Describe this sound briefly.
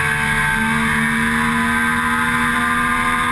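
Triumph Daytona 675's three-cylinder engine pulling hard at high revs, its pitch climbing slowly and steadily as the bike accelerates, under loud wind rush on the tank-mounted microphone.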